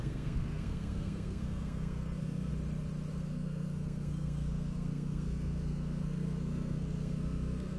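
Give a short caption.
Motorcycle engine running at a steady cruising speed, heard from the rider's seat.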